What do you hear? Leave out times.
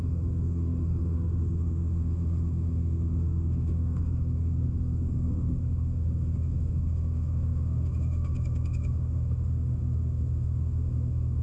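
A steady low machine drone, like an engine or motor running at a constant speed.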